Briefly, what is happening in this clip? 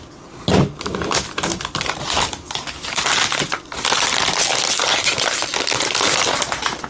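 Clear plastic bags crinkling and tearing as PLA filament spools are unwrapped. It comes as a run of sharp crackles.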